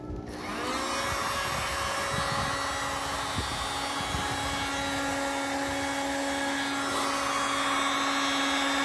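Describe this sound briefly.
Electric heat gun running steadily with a fan hum, aimed at the cylinder of a Laser four-stroke model aircraft engine that has no compression, to free a piston ring or valves that the owner suspects are gummed up with castor oil. It stops abruptly after a few knocks, leaving faint clicks.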